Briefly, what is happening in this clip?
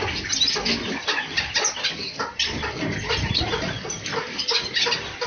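Small caged songbirds chirping, with many short, high chirps overlapping.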